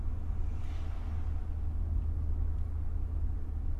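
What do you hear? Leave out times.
Emergency vehicle siren.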